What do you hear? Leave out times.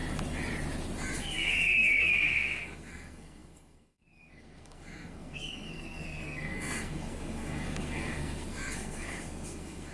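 Crow cawing outdoors over a low steady background hum.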